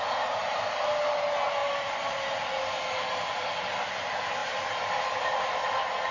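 Sound-equipped model locomotive standing and running its stationary sound: a steady fan-like hiss with faint tones, played through the small onboard speaker, which carries no bass. A faint tone slides slightly down about a second in.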